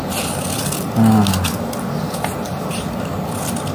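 Scissors snipping and rustling through bond paper in short, faint cuts, with a brief voiced murmur about a second in.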